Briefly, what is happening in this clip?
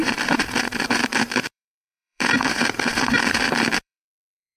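Two bursts of crackling static, each cut off abruptly.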